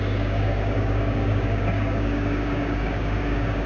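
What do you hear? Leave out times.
John Deere 6110M tractor's diesel engine running steadily, heard from inside the cab as it drives across a field.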